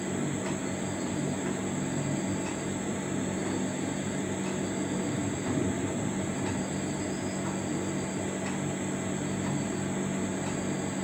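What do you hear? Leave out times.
Vegetables frying down in masala in a metal pan: a steady sizzling hiss over a low hum, with a metal spatula stirring now and then.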